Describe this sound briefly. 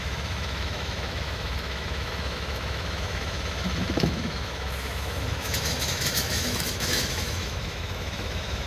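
Heavy-haulage lorry's diesel engine running with a steady low rumble.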